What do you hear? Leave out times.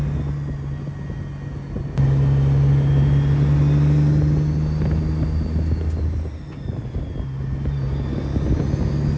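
Semi-truck diesel engine heard from inside the cab, running steadily as the truck drives.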